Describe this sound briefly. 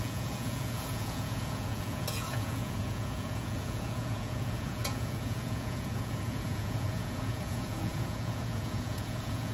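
Cabbage and green peppers sizzling in a steel wok as they are stir-fried, with a few sharp clicks and scrapes of the cooking utensil against the wok, mostly in the first two-thirds. A steady low hum runs underneath.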